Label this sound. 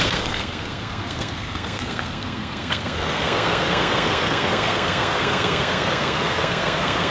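waterfall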